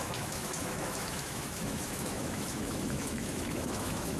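Steady heavy rain pattering on a surface, with a low rumble of thunder underneath that builds slightly.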